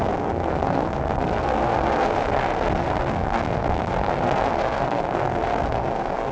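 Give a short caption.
Loud, steady wind rush buffeting the microphone while snowboarding downhill, with the board sliding over the snow.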